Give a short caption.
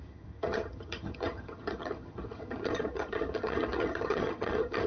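Machine screws being driven by hand with a screwdriver into the tapped, threaded aluminium front part of a TV pedestal stand: runs of quick, even clicks with short pauses between them.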